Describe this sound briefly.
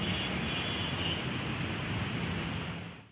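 Steady rushing noise of rain and traffic on a waterlogged street.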